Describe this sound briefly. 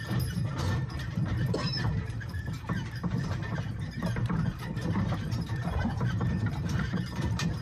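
Team of Percheron draft horses pulling a wagon at a walk: hooves clopping on the grass-and-dirt track, harness and trace chains clinking, and the wagon rumbling along behind.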